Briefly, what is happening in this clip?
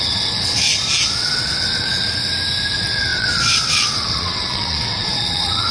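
Steady high-pitched chirring of night insects.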